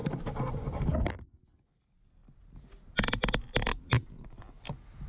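Handling noise from the camera being moved and repositioned: a rumbling rustle about half a second in, a short drop-out, then a quick run of sharp clicks in the middle as the mount is set.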